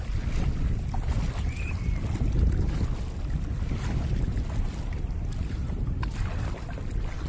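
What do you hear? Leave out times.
Wind buffeting the microphone in gusts, over small waves lapping in shallow sea water.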